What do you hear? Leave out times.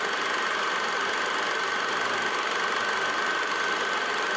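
Steady mechanical running noise with a constant high whine: an 8mm film projector's mechanism running.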